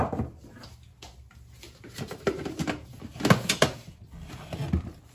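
A string of knocks and clatters of plastic kitchenware: a blender jug's lid being fitted and small bowls set down on a worktop, with the loudest knock near the end.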